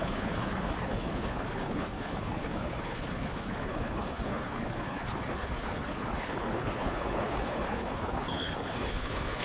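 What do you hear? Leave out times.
Steady city road traffic: cars, buses and motorbikes passing on a multi-lane street, a continuous low rumble with slight swells as vehicles go by.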